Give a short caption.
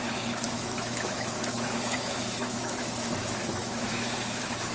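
A wooden spoon stirring a pot of thick chili, with wet, sloshing stirring sounds over a steady hum.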